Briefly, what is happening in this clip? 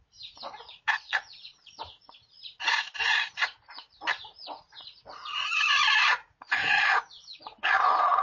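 Native village chickens calling in a coop.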